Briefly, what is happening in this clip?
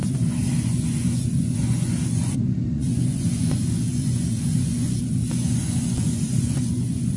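A series of sharp clicks.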